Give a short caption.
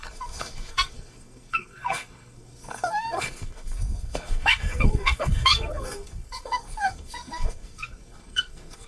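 Boston Terrier puppies yipping and whining in play: many short, high-pitched calls with wavering pitch, scattered throughout, over low bumps and rustling.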